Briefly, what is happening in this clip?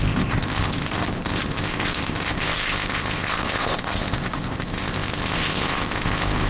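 Food packaging crinkling and tearing as it is handled and opened.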